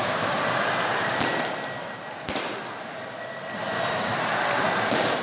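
Dense, steady noise of a large stadium crowd of football supporters, broken by three sharp firecracker bangs: about one, two and a half and five seconds in.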